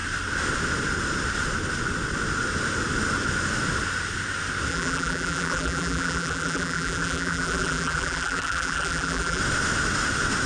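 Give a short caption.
Muffled wind rush and low road rumble on a motorcycle helmet camera whose microphone is covered with tape, swelling and easing as the ride goes on, over a steady high hum.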